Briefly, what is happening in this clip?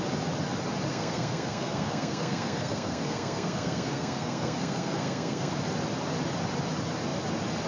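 An 18-metre waterfall pouring through a narrow rock chute into a plunge pool: a loud, even rush of falling water with no change in level.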